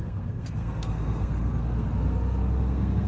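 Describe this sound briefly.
Peterbilt 389 glider's diesel engine running as the truck drives, its low note stepping and rising a few times, with a few sharp clicks.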